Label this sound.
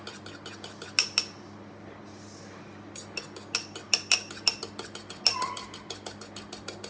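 fork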